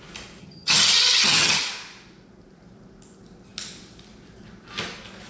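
Cordless power drill running in one burst of about a second, driving a fastener into the wooden frame of a knock-down sofa ottoman. A few light clicks of handling follow.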